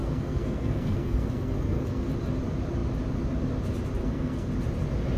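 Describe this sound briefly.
RER B commuter train running along the line, heard from inside the driver's cab: a steady low rumble of wheels on rails.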